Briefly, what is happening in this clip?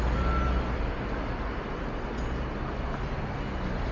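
Road traffic at a city intersection: cars and trucks running past with a steady low rumble.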